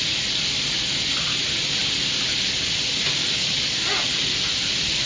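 Steady hiss of water running into a bathtub where a macaw is bathing, with a faint brief pitched sound about four seconds in.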